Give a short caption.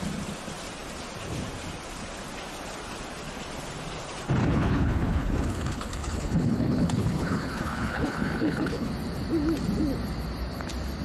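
Rain and thunder ambience: a steady hiss of rain.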